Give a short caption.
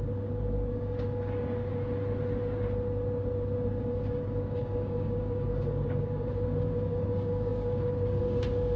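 Passenger train heard from inside the carriage as it rolls slowly out through the station: a low running rumble that slowly grows louder, under a steady humming tone.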